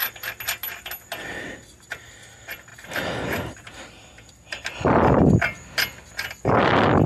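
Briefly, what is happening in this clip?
Lug nuts being spun off a car's alloy wheel by hand, with light metallic clicks and clinks, and a few loud knocks and thuds as the wheel is handled and pulled off the hub.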